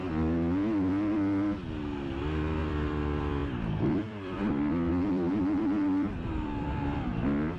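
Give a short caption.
Motocross bike engine on its stock ECU, revving hard under acceleration. The pitch climbs and falls repeatedly through gear changes and throttle shut-offs.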